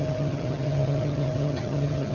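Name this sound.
machine hum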